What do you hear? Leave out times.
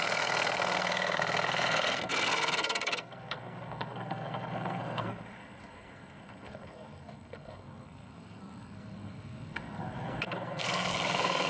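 Wood lathe spinning a wooden Cuban yoyo reel blank made from dimensional lumber, with a turning gouge cutting the wood: a loud, rough scraping hiss.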